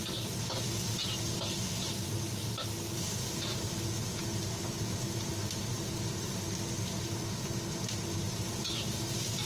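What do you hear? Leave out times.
Sliced onions sizzling in a hot steel wok over a gas flame.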